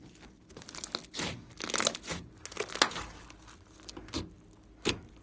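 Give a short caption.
Thick slime with clay mixed in, squished, stretched and folded by hand, giving sticky crackles and sharp clicks in clusters.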